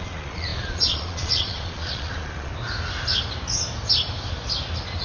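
Songbirds chirping faintly, short high notes about twice a second, over a low steady rumble.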